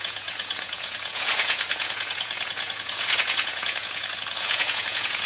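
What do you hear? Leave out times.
Märklin toy steam engine running fast, its piston freshly repacked with graphited yarn: a rapid, even chuffing clatter with steam hiss.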